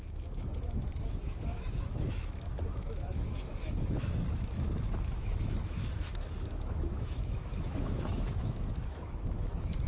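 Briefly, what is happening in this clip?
Wind buffeting an action camera's microphone on a fishing boat at sea, with scattered soft handling knocks.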